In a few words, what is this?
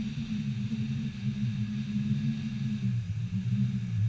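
vehicle engine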